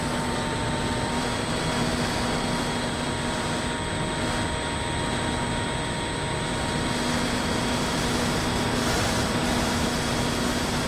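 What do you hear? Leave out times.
Wind rushing over the onboard camera of a Bixler 2 electric RC plane in flight, with the steady whine of its pusher electric motor and propeller.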